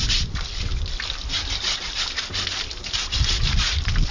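Water from a garden hose splashing onto an elephant's wet tail and the concrete floor beneath, with a fibrous scrubber rubbing the hide. A few low bumps come near the end.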